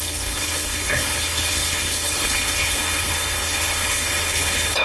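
Oil sizzling steadily in a frying pan as thawed mixed seafood is added to stir-frying vegetables. A faint click comes about a second in and a sharp knock near the end.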